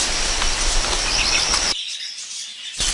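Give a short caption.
Forest ambience: a steady high insect drone with scattered short bird chirps.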